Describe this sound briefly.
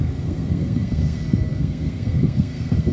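Engine of a 14 hp Honda hydrostatic-drive lawn tractor running under load as it tows a light aircraft across grass, with a rough low rumble.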